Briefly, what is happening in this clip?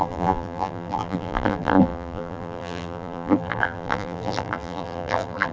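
Thick trading cards being handled in the hands: a string of soft clicks, taps and scrapes as the stack is unwrapped and shuffled.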